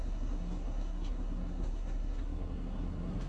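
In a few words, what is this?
drill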